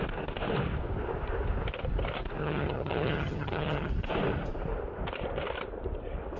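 Volley of shotgun fire from several hunters shooting together, about a dozen shots in quick, overlapping succession.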